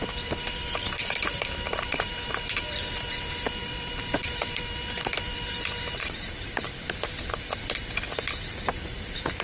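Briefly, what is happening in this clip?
Irregular small clicks, taps and light scratches of hands handling folded cloth napkins and a woven paper-rope basket.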